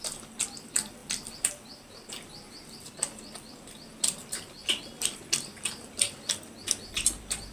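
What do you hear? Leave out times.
Close-up eating sounds: a person chewing crisp papad and khichdi, with many sharp crunchy clicks and wet mouth sounds scattered throughout.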